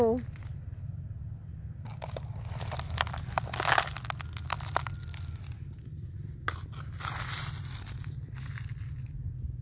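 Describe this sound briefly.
A plastic toy shovel digging into a gravel pile: repeated scrapes and crunches of small stones and dirt, some tipped into a plastic toy dump truck, over a steady low hum.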